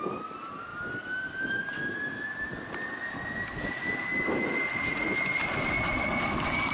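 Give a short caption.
Electric drive of a Pickman electric mini-truck fitted with a Duyunov DA-90S induction motor, whining as the truck accelerates.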